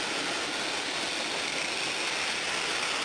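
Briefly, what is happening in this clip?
Many battery-powered Plarail toy trains running at once on plastic track: a steady, dense mechanical din of their small electric motors, gears and wheels.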